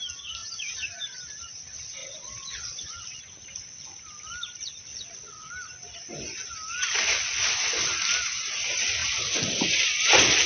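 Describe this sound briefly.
Outdoor ambience.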